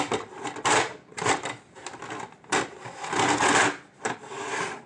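Hard plastic toy tunnel and track pieces knocking and clattering against each other and the table as they are handled and set in place: a string of irregular clacks, with the longest rattle about three and a half seconds in.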